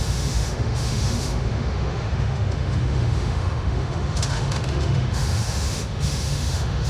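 Aerosol spray can of Samurai Paint decorative chrome hissing in a series of short bursts, each under a second, with a lull about one and a half to three and a half seconds in, over a steady low rumble.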